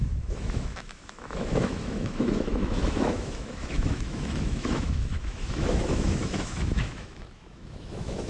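Deep powder snow swishing and spraying under a rider's turns, swelling and fading about five times, with wind rushing over the camera's microphone.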